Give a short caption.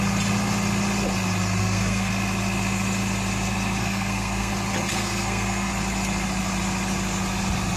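Diesel engine of a self-loading concrete mixer running under load as the machine drives up onto a flatbed truck.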